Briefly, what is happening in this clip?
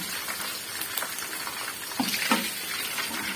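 Wooden spatula knocking and scraping in a non-stick karahi as fried chicken koftas are lifted out of hot oil, a handful of short sharp knocks over a low, steady sizzle of the oil.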